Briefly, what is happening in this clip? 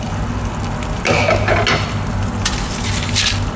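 Dried popcorn kernels poured into a pan of melted butter and oil.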